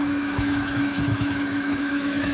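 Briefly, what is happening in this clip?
Carpet extractor running steadily while spraying enzyme solution onto a flooded car's carpet: its vacuum motor gives a constant hum with a higher whine over a rushing hiss.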